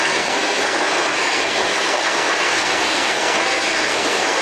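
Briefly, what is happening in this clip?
Freight cars of a passing train (tank cars, a covered hopper and a boxcar) rolling by close at hand: a steady, unbroken rumble and rattle of steel wheels on the rails.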